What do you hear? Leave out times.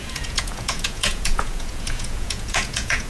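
Typing on a computer keyboard: irregularly spaced keystroke clicks as an email address is typed in, with a few louder strokes.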